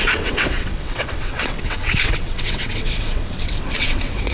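Small cosmetics package being handled and opened by hand: scattered light clicks and short scratchy rustles.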